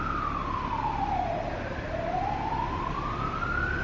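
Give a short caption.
A siren wailing.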